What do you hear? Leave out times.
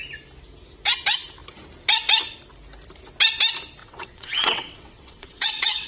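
Small pet parrots, a cockatiel and a lovebird, squawking in a wire cage.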